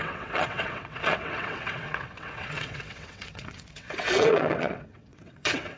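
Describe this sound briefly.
Shovel scooping landscape rock.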